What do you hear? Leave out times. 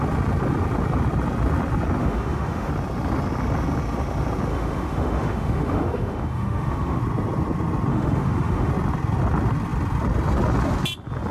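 Motorcycle on the move, its engine running under a steady rush of wind on the phone's microphone.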